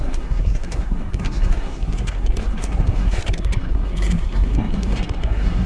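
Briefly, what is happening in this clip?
Inside the NPM Sutan Class coach on the move: a steady low rumble of engine and tyres, with frequent short rattles and knocks from the cabin as the bus rides over uneven, damaged road.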